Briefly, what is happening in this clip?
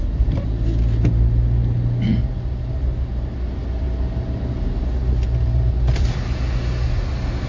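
Car driving on a wet road, heard from inside the cabin: a steady low engine and road rumble.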